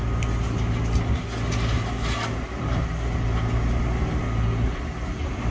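A motor running steadily with a low, even hum. Fainter scrubbing and splashing noises sit over it while a scooter is washed by hand.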